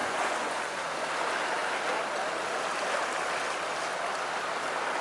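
Small sea waves washing onto a sandy beach: a steady, even rush of water.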